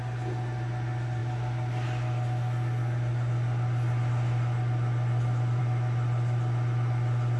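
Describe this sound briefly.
Imextech electric drum coffee roaster running steadily during preheat, before the beans are charged: a low motor and fan hum with several steady tones above it, slowly growing louder.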